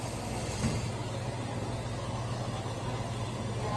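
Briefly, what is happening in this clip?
Steady low hum of laundromat washers and dryers running.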